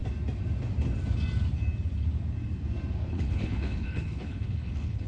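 Long double-stack intermodal freight train passing close by: a steady rumble of steel wheels on the rails with the clatter of the cars rolling over the track.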